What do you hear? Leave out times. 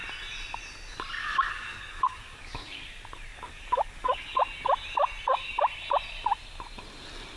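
Turkey yelping.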